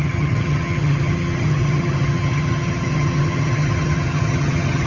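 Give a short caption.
Diesel farm tractors running steadily under load, driving PTO-powered wheat-straw choppers.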